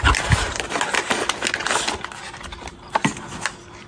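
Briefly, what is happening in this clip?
A paper-and-cardboard blind-box package being torn and crinkled by hand.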